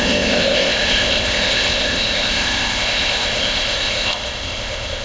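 Class 390 Pendolino electric train passing close at speed: a steady rush of wheel and air noise with a humming tone from the train. About four seconds in, the sound drops suddenly to a quieter, more distant train noise.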